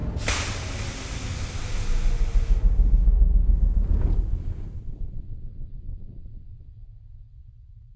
Powerdown (Big Machine)
My goal with learning sound is creating immersive soundscapes and imaginative moments. I want to create fantastic art, and I can’t reach the peak of my imagination without help. Big thanks to this community!
Also, go check out the profiles of the creators who made and recorded the elements of this sound:
Engine, engine-fail, Powerdown, Reactor, Ship, Spaceship